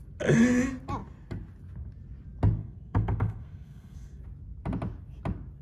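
A short, loud cry with a bending pitch about half a second in, then several dull knocks and thunks spread over the next few seconds.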